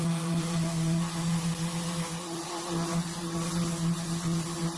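Electric random orbital sander running steadily while it is worked over a plexiglass sheet: a constant motor hum with a hiss of abrasive on plastic.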